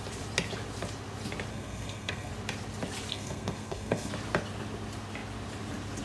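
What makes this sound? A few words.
utensil on bowl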